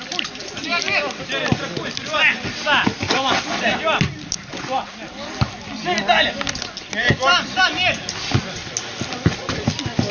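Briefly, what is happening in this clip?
Footballers calling and shouting to each other across the pitch, too far off to make out. The ball is kicked with a sharp thud several times in between.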